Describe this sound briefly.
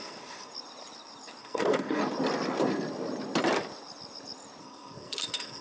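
Crickets chirping steadily at night, with bursts of rustling and knocking as gear is handled at the car.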